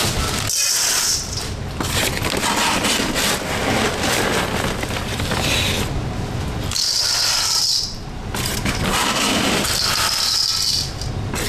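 Pearl sugar scooped from a bag and poured into a stainless steel bowl, the hard granules rattling against the metal in three bursts.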